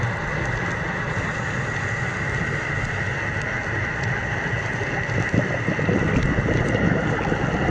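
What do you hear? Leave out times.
Steady underwater noise picked up by a camera in its waterproof housing: a dull rush with a faint high steady tone.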